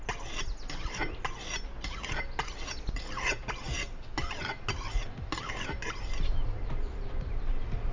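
Chef's knife blade drawn across a round abrasive sharpening stone: about a dozen scraping strokes, roughly two a second, that stop about two-thirds of the way through.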